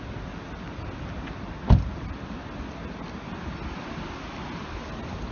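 Steady low outdoor rumble of wind and traffic noise, with one sharp thump a little under halfway through.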